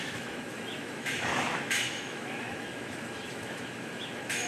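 Reining horse loping on soft arena dirt, its hoofbeats over a steady background hum of the arena, with a few short sharp noises.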